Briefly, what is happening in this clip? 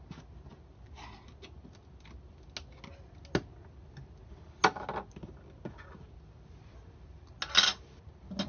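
Scattered small clicks, taps and scrapes of a screwdriver and plastic fittings being worked at a wall-mounted mains socket panel.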